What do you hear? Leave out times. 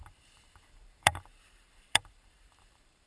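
A climber's contact noises on granite: a handful of sharp knocks and scuffs as hands and gear bump the rock, about six in all.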